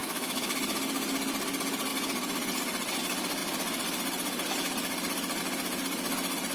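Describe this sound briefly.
Hitachi mini excavator's diesel engine running with a steady, dense clatter while the machine is worked onto a truck.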